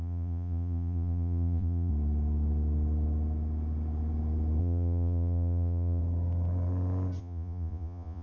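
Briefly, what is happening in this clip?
Supercharged 1.6-litre Mazda Miata four-cylinder (M45 supercharger) pulling through the gears, its pitch climbing slowly in each gear and dropping at several gear changes. Some of the shifts carry a short hiss from the blow-off valve venting boost.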